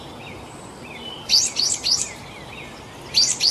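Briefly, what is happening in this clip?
Songbirds singing, several different songs in turn.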